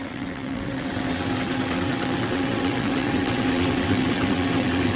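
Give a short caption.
Solbern rotary spice dispenser running.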